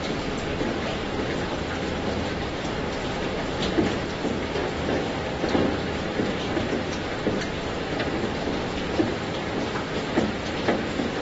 介達國小, 金峰鄉正興村 - Rain
Rain
Zoom H2n MS+XY
Taitung County, 東64鄉道, 28 March 2018, ~19:00